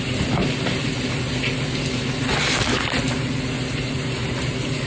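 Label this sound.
knife chopping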